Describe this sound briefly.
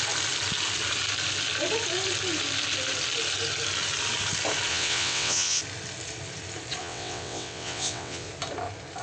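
Hilsa fish and young gourd curry sizzling in an aluminium pot, with a few sharp metal clinks. The sizzle grows a little louder.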